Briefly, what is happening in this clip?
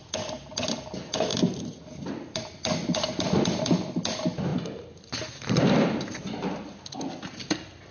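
Steel hammer tapping a punch against a detent cover plug in a BMW ZF 5-speed gearbox casing to knock the cover out.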